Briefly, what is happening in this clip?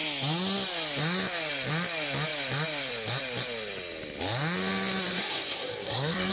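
Two-stroke chainsaw revving in repeated blips, the engine speed climbing to full and dropping back about a dozen times.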